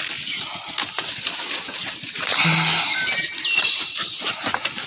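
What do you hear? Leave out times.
Footsteps and small dogs' paws crunching through dry leaf litter and twigs on a forest floor: a string of sharp crackles and snaps, with a few short high chirps.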